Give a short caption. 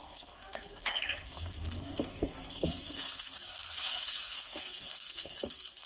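Batter-coated slice of bread frying in hot oil in a non-stick pan.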